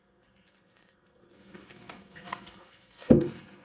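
Rustling of paper bags, then a drink in a brown paper bag set down on a wooden table with a single thump about three seconds in.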